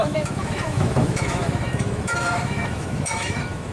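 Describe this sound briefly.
Metal spatula scraping and stirring pav bhaji on a large flat tawa, in repeated irregular strokes over a steady sizzle.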